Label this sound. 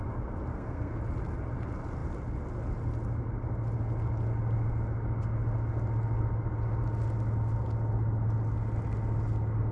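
boat engine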